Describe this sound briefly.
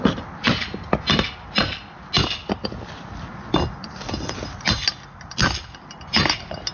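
A metal ingot mold turned upside down and knocked against concrete pavers to release freshly cast aluminium ingots, with the ingots clinking as they drop free.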